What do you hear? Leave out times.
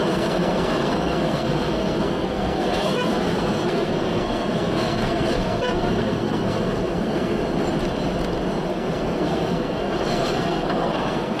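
Elevated subway train running on the steel el structure overhead, heard from inside a vehicle's cab.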